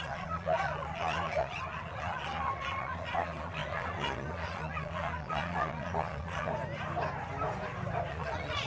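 Several dogs barking and yipping excitedly, many short overlapping calls, over the chatter of a crowd.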